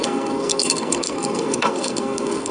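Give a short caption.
Scattered metallic clinks and rattles as a disc brake caliper piston tool is taken from its case and fitted against a rear brake caliper.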